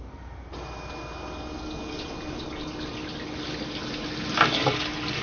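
Fuel pouring out of a rubber hose into a plastic gas can, a steady splashing stream that starts suddenly under a second in, with a brief louder splash about four and a half seconds in. The fuel is being dumped to try to get a vehicle that has been sitting started.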